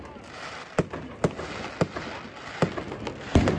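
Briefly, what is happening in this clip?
Aerial fireworks shells bursting overhead: an irregular series of about a dozen sharp bangs with a rumble between them.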